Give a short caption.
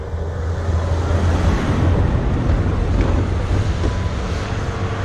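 Pickup truck engine running hard under load as it climbs a snowy slope, its tyres churning through the snow.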